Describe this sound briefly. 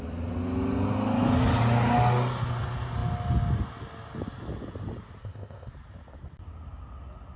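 A classic car accelerating past.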